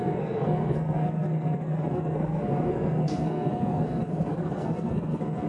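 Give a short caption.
Steady hum inside an Airbus A319 cabin during deicing, with a low droning tone and a fainter higher tone held throughout under an even rushing noise.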